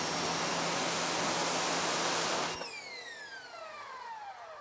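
Westinghouse ePX3000 electric pressure washer spraying through its green 25-degree nozzle: a loud, steady hiss of water over the motor's hum and whine. Almost three seconds in, the trigger is released and the spray cuts off suddenly, and the motor's whine falls steadily in pitch as it winds down.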